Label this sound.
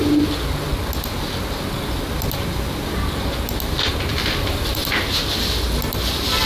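bird, mouse clicks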